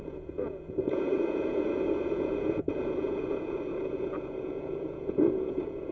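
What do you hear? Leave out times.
Spirit box sweeping through radio stations: a continuous hiss of static laced with steady tones, broken by a few short clicks.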